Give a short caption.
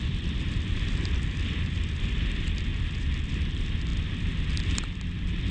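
Audi car driving through snow, heard from a camera mounted on the outside of the car: a loud, steady rumble of wind buffeting the microphone over the car's running noise, with a faint engine hum underneath.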